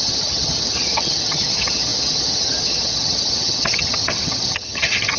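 Steady high-pitched insect chorus, with a few short sharp clicks in the last two seconds.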